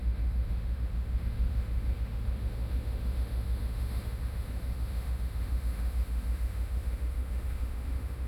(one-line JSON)
{"title": "Keelung, Taiwan - Bisha Fishing Harbor", "date": "2012-06-24 16:33:00", "description": "Fishing boats, Traveling through, Sony PCM D50 + Soundman OKM II", "latitude": "25.15", "longitude": "121.79", "altitude": "255", "timezone": "Asia/Taipei"}